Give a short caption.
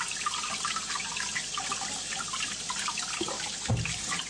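Kitchen tap running steadily into a sink as red peppers are washed under it, with a few dull knocks of the produce being handled.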